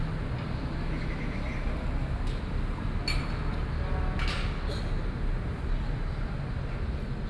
Dongshan Station, Yilan County - Morning town
Sitting in the square in front of the station, Homes under construction across the sound, Followed by a train traveling through, Binaural recordings, Zoom H4n+ Soundman OKM II